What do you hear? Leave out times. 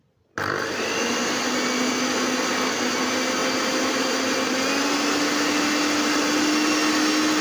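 Philips 350-watt blender motor base running with no jar fitted, a test run after its worn plastic drive coupling gear was replaced.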